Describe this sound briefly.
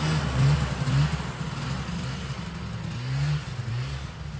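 Vintage John Deere snowmobile's two-stroke engine revving up and down in quick throttle blips.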